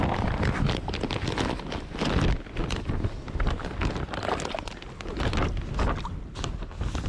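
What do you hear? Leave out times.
Maple sap pouring from a plastic sap bag into a plastic bucket, with the bag crinkling and rustling as it is handled.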